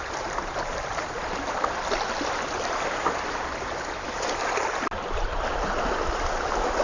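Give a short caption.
Small waves washing and splashing over shoreline rocks.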